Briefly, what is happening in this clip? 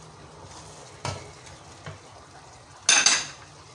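A wooden spoon stirring a thick prawn masala in a frying pan over a faint sizzle, with several short scrapes against the pan.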